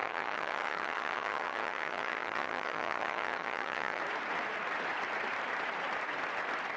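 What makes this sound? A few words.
applause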